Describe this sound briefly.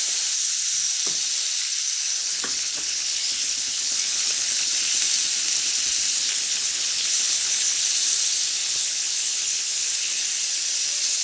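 Steak sizzling steadily on a hot iron griddle plate.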